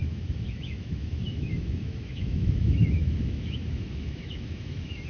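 Wind gusting over the microphones with a low rumble that swells about two and a half seconds in, while a small bird chirps over and over in short high notes, about two a second.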